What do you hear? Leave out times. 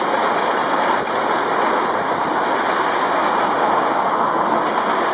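Stanier 8F 2-8-0 steam locomotive 48151 running at speed, heard from a vehicle pacing it as a steady rushing noise with no distinct exhaust beat, mixed with wind and road noise.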